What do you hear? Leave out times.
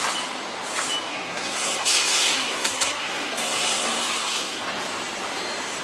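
Factory-floor machinery noise in a motorcycle engine assembly plant: a steady mechanical din with repeated bursts of hiss and scattered clicks and clanks.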